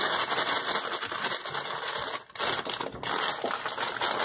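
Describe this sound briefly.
Plastic bag of cake-mix powder crinkling and rustling as it is squeezed and shaken to empty the powder into a bowl.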